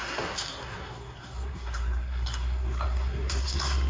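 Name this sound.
door knob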